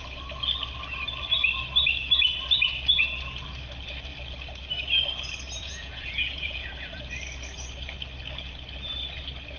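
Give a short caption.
Birds chirping in short runs of quick, high notes, several times over.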